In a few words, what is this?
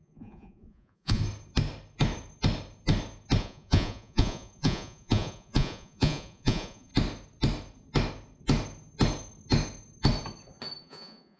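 hammer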